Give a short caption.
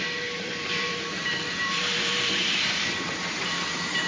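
Steam train rolling along the track, its cars clattering over the rails.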